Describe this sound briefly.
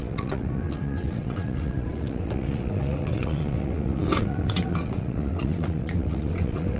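Close-up eating sounds: a man chewing and smacking his lips on grilled duck, with scattered small wet clicks as he tears the meat apart with his fingers. A steady low hum runs underneath.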